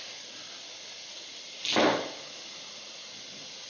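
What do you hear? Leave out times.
Chef's knife chopping zucchini on a plastic cutting board.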